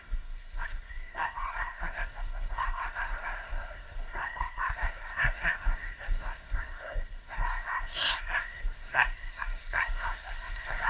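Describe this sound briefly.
Sled dogs (huskies) yipping and whining over and over, many short rising-and-falling cries overlapping, with a low rumble underneath.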